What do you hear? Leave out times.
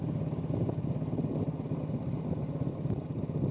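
Motorcycle engine running steadily on the move, heard from a moving motorcycle, with a few brief clatters.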